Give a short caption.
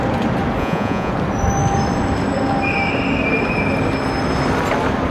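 City street traffic noise: a steady wash of vehicle sound with short, thin high-pitched tones that come and go and a few sharp clicks.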